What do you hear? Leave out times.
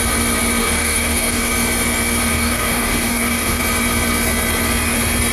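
Heat pump outdoor unit running through a defrost cycle, with a steady mechanical hum.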